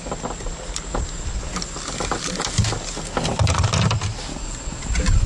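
Scattered clicks and knocks from a spinning rod and reel and other gear being handled in a small boat as a freshwater prawn is reeled in and taken in hand, with a cluster of sharper knocks about three and a half seconds in, over a low rumble.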